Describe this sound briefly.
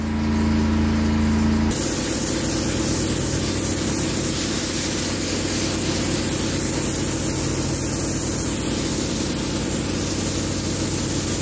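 Spray gun hissing steadily as a chrome-effect nickel-chrome coating is sprayed onto a steel part, over the steady hum of a motor.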